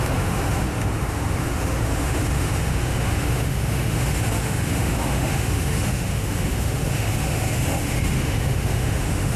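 Police motorcycles and escort vehicles of a procession passing at low speed: a steady, loud low engine and traffic rumble with no sudden events.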